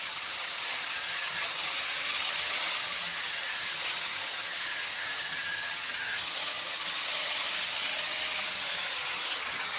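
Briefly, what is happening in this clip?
Scattered knocks and clatter.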